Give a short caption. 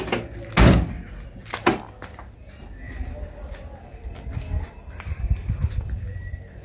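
Pickup truck door being handled: a series of sharp clicks and clunks.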